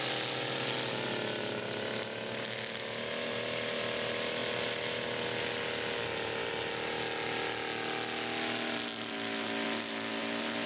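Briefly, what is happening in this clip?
Echo SRM-266T string trimmer's small two-stroke engine running after a carburetor replacement.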